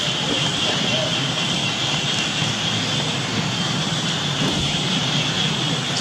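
Steady, high-pitched insect buzzing, holding one pitch throughout, with a few faint ticks near the end.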